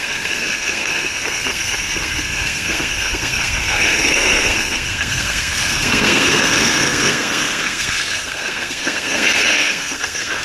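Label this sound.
snow sliding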